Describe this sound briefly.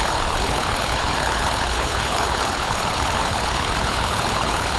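Steady outdoor background noise: a low rumble with an even hiss, no distinct events.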